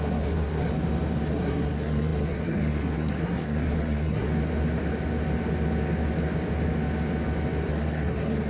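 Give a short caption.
Steady cabin noise of a jet airliner taxiing, its engines running at low thrust with a constant low hum and a faint steady whine.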